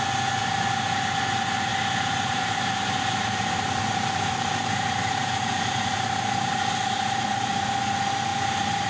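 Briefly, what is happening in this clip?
Bao Yuan Tong CNC laser cutting machine running as it cuts a sheet: a steady, unbroken whine over a constant hiss and low hum.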